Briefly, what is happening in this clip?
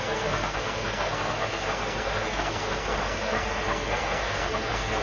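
Mini air source heat pump for a pool running: a steady low mechanical hum with an even rushing noise over it.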